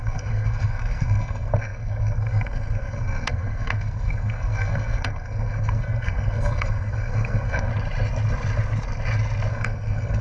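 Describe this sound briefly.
Gravel bike rolling fast on a dirt and gravel road, with wind buffeting the action camera's microphone in a deep, steady rumble.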